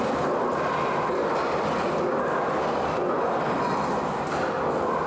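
Loud, steady machinery noise, a dense running hum that holds level and begins to fade right at the end.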